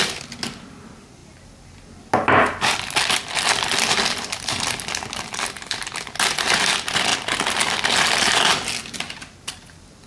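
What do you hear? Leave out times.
Clear plastic accessory bag crinkling and rustling as hands work it open and pull out a USB cable, in two long stretches.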